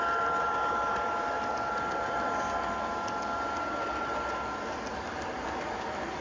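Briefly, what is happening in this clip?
Model diesel locomotive's onboard sound unit sounding a multi-tone horn chord.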